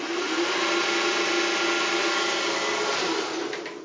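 Toro eFlex electric reel mower's reel and groomer unit running with the groomer set to reverse: a steady whir with a gear whine, spinning up at the start and winding down near the end. The owner finds it does not sound bad, just a groomer that runs somewhat loud.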